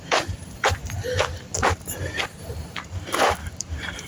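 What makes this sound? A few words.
footsteps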